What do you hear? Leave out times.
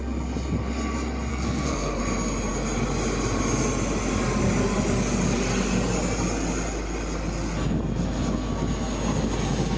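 ATR 72 twin-turboprop airliner on landing approach: a steady engine and propeller drone with a high whine that slowly drifts lower in pitch.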